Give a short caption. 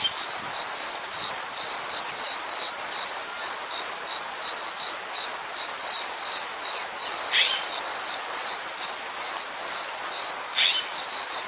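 Steady high-pitched insect chorus trilling without pause, with a few short faint bird chirps now and then.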